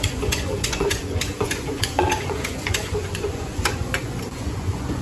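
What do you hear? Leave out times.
A wooden pestle and a spoon pounding and turning som tam (green papaya salad) in a wooden mortar.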